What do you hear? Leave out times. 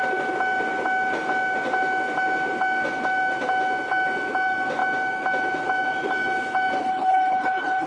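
KRL electric commuter train passing over a level crossing, its wheels clicking over the rail joints, under the crossing's warning alarm sounding one steady high tone.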